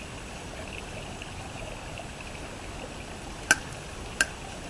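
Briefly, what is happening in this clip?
Diced bacon, crocodile meat and onion frying gently in butter in a thin metal mess-kit pot, a steady quiet sizzle with fine crackle.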